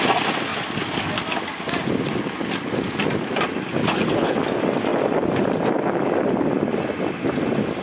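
Dump truck unloading soil: loose soil sliding out of the tipped bed in a steady crackling rush, with a brief dip just before the end.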